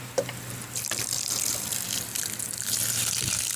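Water pouring in a thin stream from the bottle-neck spout of a homemade plastic-jerrycan watering can and splashing onto grass. It starts about a second in and grows stronger toward the end, with a light click just before it starts.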